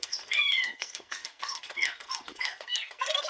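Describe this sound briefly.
Skipping rope slapping the hard dirt again and again as it turns, with short sharp impacts from the jumpers' feet.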